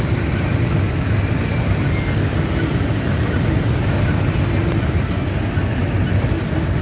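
Steady low road and engine rumble heard from inside the cabin of a moving vehicle.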